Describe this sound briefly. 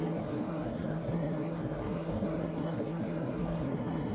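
Steady background hum with a constant hiss, unchanging throughout, like a fan or appliance running.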